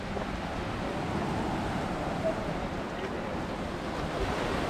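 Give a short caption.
Small waves breaking and washing up a sandy beach, with wind buffeting the microphone.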